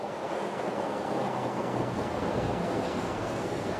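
Steady rumble of vehicle noise, with a low engine-like hum that grows stronger a little over a second in.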